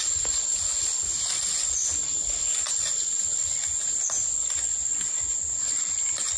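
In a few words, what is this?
ambience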